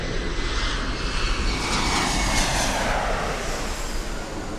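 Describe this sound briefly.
Jet airliner passing low overhead on its landing approach.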